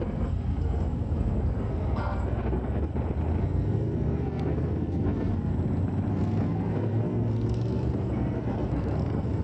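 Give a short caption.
Off-road trucks' engines running and revving, with wind rumbling on the microphone.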